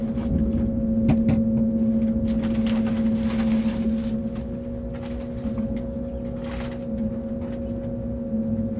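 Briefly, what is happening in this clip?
Interior of an ICE high-speed train moving slowly: a steady electric hum of a few held tones over a low rumble, with scattered light clicks and knocks from the carriage.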